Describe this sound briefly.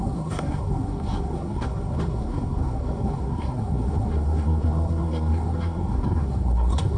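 A person biting and chewing a crisp-coated fried chicken wing, with scattered faint crunches and mouth clicks.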